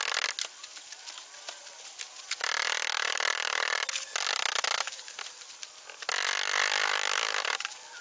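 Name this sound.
moulding sand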